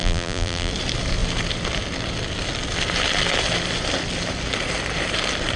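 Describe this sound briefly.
Bicycle ride on wet pavement, heard through a handheld action camera: a steady crackling hiss of tyres and wind on the microphone.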